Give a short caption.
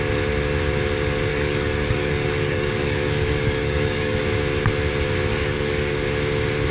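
Tiller-steered outboard motor driving an aluminium boat at a steady cruising speed, with water rushing past the hull and wake.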